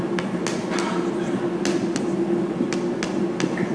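Chalk tapping and clicking on a blackboard as formulas are written: about ten short, sharp, irregular taps over a faint steady hum.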